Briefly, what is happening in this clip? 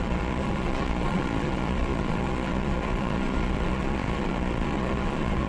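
Steady low hum of a merchant ship's engines and machinery under way, with several constant tones over a rushing hiss.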